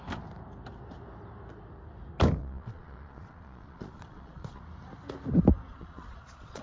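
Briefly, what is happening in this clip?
Car doors being shut.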